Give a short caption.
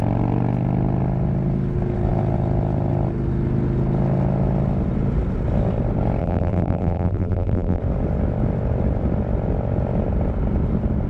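Harley-Davidson V-twin motorcycle engine running under way, heard from the rider's seat with wind rumble on the microphone.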